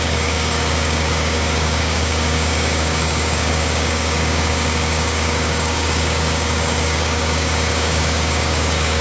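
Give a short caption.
Large industrial band sawmill running with a steady, deep machine hum while the blade saws a wide slab from a big log on the carriage.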